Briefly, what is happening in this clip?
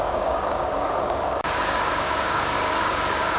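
Steady background noise with no distinct sound in it: room tone.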